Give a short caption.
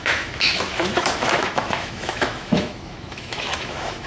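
A leather ball glove being closed around a wooden block, with small knocks, clicks and rustles.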